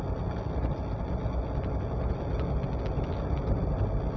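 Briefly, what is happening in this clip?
Road and engine noise inside a moving vehicle's cabin.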